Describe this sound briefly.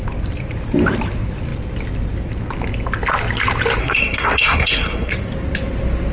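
Water splashing and trickling as a baby monkey is bathed.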